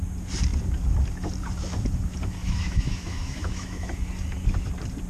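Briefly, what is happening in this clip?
Wind buffeting the microphone on a small fishing boat, with a low rumble throughout. A steady low hum runs through most of it, and there are scattered light clicks and taps.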